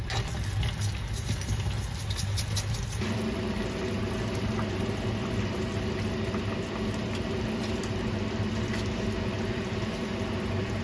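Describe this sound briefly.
Kitchen cooking noises: a steady low hum throughout.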